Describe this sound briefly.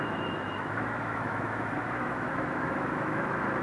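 Suzuki GSX-R 750 motorcycle's inline-four engine running steadily at low speed in a slow group ride, other motorcycles' engines mixed in, heard from a helmet camera.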